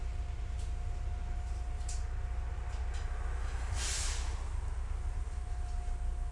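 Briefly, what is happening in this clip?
MAZ-105 city bus running on the road, heard from inside the cabin.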